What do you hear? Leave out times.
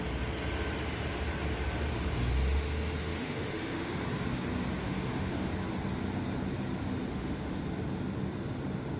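Passenger train departing.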